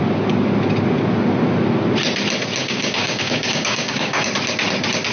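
CYMA CM030 electric airsoft pistol, a Glock 18C replica firing 6 mm BBs, shooting a rapid, uneven string of sharp shots, several a second. The shots start about one and a half seconds in and stop shortly before the end.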